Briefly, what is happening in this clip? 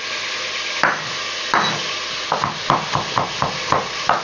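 Chef's knife chopping onion on a wooden cutting board.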